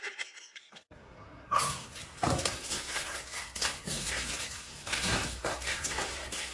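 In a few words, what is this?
dog and cat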